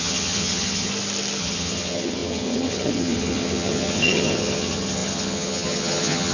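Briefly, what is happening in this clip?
Egg chili sizzling gently in a wok over a low gas flame.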